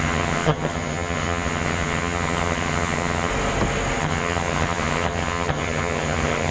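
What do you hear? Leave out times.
Sawmill machinery running steadily, with scattered sharp knocks of wood.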